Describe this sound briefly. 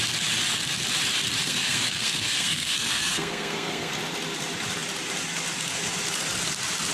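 N-gauge model train, a KATO KiHa 181 series diesel railcar set, running along the layout track with a steady rolling rattle of wheels on rail.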